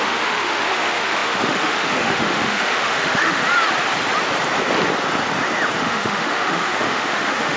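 Small ocean surf breaking and washing up the beach at close range: a steady rush of water.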